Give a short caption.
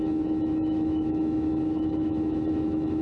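Boeing 737-400's CFM56-3 turbofan engines and rushing airflow heard from inside the cabin in flight: a loud, steady drone with a strong steady hum-like tone running through it.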